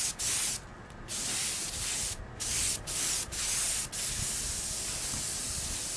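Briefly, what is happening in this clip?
Compressed-air gravity-feed paint spray gun hissing as it sprays red paint onto motorcycle fairing panels, in bursts that start and stop many times as the trigger is pulled and released.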